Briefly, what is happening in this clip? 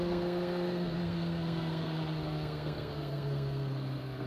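Sport motorcycle engine under way: its pitch climbs hard as the bike accelerates, eases off, climbs again.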